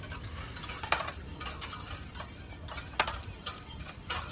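Wire whisk stirring a syrupy sauce in a stainless steel saucepan, with irregular clinks and scrapes of the wires against the metal.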